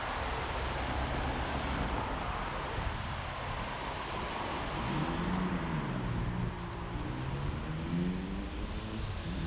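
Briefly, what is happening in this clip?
City street traffic: motor vehicles passing with a continuous low rumble.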